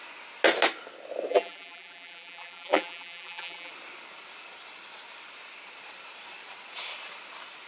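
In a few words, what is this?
brush on paper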